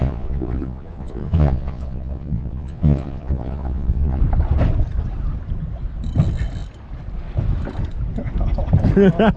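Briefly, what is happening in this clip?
Wind buffeting the microphone over a small aluminium boat rocking in a chop, with irregular knocks and slaps on the hull.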